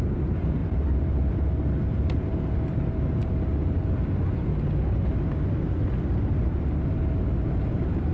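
Boeing 777-300ER's GE90 engines at take-off thrust heard from inside the cabin over the wing: a loud, steady low rumble mixed with runway roll noise, with a thin steady whine that fades out about halfway through.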